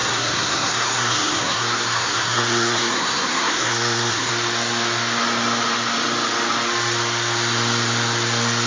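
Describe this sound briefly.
Festool random orbital sander, hooked to a dust extraction hose, starting up and running steadily as it sands the wood of a carved half-hull model.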